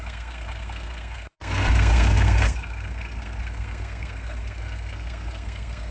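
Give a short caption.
Tractor engine running steadily in a flooded rice paddy.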